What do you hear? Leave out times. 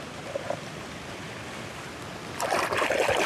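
Shallow water trickling steadily.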